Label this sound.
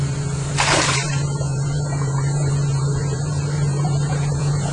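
electric motor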